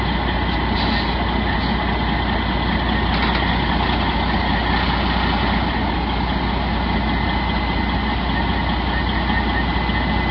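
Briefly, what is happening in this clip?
Heavy tow truck's diesel engine running steadily under load as it slowly moves a mobile home into position, with a thin steady high whine over the engine.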